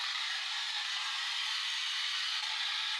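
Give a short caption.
Toy car's small motor and plastic gears running with a steady, even mechanical whir as it drives across a tiled floor.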